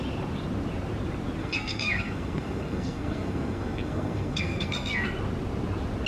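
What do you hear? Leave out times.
Red-wattled lapwing giving shrill alarm calls.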